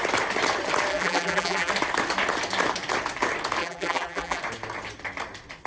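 Audience clapping and applauding, dying away over the last second or so.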